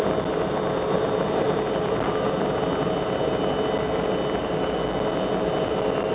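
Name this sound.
jet engine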